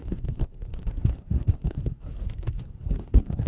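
Scratching on a star-shaped object in quick, irregular strokes.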